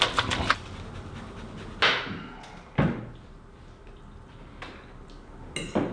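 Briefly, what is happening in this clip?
Clatter of kitchen utensils and cutlery.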